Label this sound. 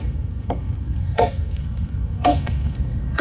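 machete chopping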